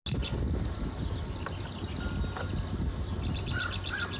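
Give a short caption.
Small birds chirping and trilling in short phrases over a steady low background hum of outdoor noise.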